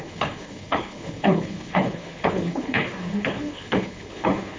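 Blows landing on the body in pencak silat body conditioning, struck in a steady rhythm of about two a second.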